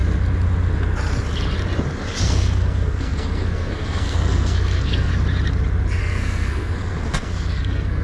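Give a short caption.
Wind rumbling on the microphone over the sea washing against the boat's hull.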